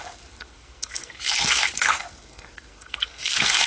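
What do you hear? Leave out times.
Homemade ram pump working with a 5/4-inch slide check valve as its waste valve.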